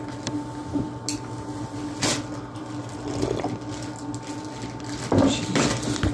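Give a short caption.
Plastic mailer bag crinkling and rustling as it is pulled open by hand, with several sharper crackles among quieter rustles.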